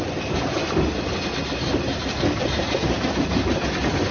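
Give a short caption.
A large railroad turntable rotating, its machinery and wheels making a steady rumble with small irregular knocks.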